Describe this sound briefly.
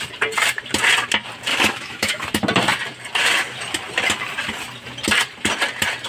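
A hand-held metal tool chipping and scraping at the cement bedding around the base of a ceramic toilet bowl to break it loose for removal.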